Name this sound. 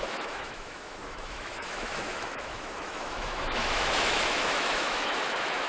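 ocean waves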